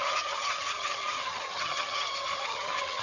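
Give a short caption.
Several electric radio-controlled racing boats running flat out, their motors and propellers giving a steady high whine made of several tones that drift up and down in pitch as the boats turn, over a steady hiss.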